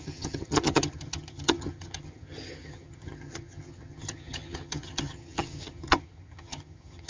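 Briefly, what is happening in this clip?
Irregular sharp clicks and knocks of plastic interior trim being worked loose: the rear panel of a BMW E91's centre console being pulled off its clips by hand.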